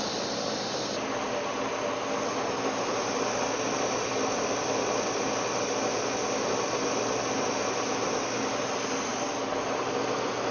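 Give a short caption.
Kearney & Trecker horizontal milling machine running, its arbor-mounted milling cutter cutting a CPVC plastic block: a steady machining noise full of hiss.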